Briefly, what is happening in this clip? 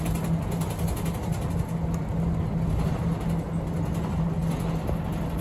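Shimabara Railway route bus in motion, heard from inside the cabin near the front: a steady low engine hum over continuous road and tyre noise.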